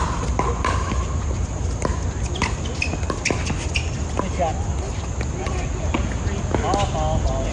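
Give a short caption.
Pickleball play: hard paddles popping the plastic ball and the ball bouncing on the court, irregular sharp clicks throughout.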